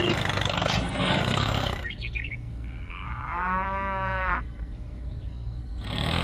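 An engine running steadily, fading out after about a second. In the lull a single cow moo of about a second rises and falls, and the engine noise comes back near the end.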